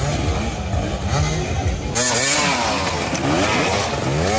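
Dirt-bike engines revving up and down, more than one at a time, the pitch rising and falling with each twist of the throttle.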